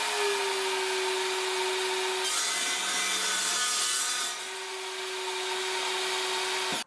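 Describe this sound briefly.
Table saw starting up and rising to a steady whine.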